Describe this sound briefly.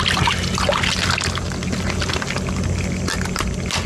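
Hands splashing and sloshing in shallow tide-pool water while washing live mud crabs, in irregular bursts, with scattered sharp clicks and knocks of the crabs' shells.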